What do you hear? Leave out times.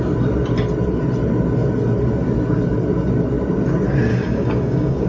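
Gas forge running with a steady, loud low rumble, with a few sharp clicks on top.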